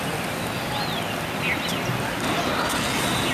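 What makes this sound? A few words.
bird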